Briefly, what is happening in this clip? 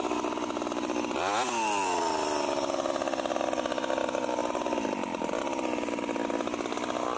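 Stihl MS 250 two-stroke chainsaw sawing into a teak trunk.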